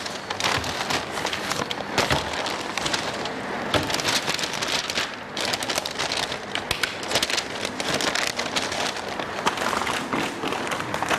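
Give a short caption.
Large flip-chart paper sheets rustling and crackling loudly as they are handled and flipped up over the top of the easel: a dense, continuous crackle of many small clicks.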